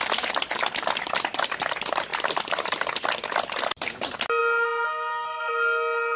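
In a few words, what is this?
police siren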